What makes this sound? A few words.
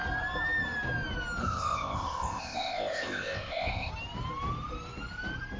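siren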